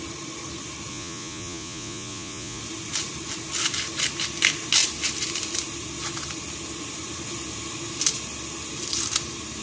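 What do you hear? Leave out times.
Garlic being peeled with a small knife: dry papery skin crackling and sharp clicks of the blade on the cloves.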